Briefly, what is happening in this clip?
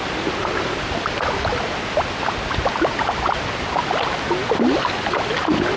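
A hooked grayling splashing and thrashing at the surface of still water while it is played in on a fly line: a string of small, irregular splashes and plops.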